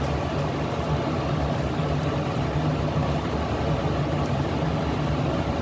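A fan running in a kitchen: a steady low hum under an even hiss.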